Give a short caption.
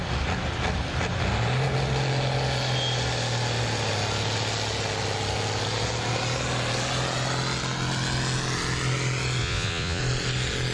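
Turbocharged diesel engine of an International Harvester tractor at full throttle, pulling a weighted sled at a tractor pull.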